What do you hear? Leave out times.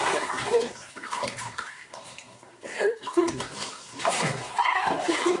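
Bathwater splashing and sloshing around a baby in a bathtub.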